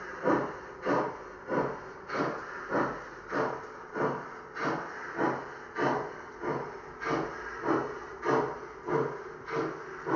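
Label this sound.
model steam locomotive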